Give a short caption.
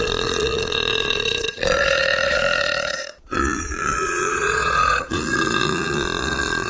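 A young woman burping loudly, over and over.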